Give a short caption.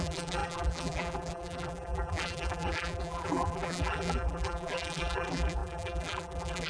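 A puppy's paws and claws knocking and scraping on a wooden rocking chair as it paws at a tennis ball on the seat: scattered light knocks and scrapes.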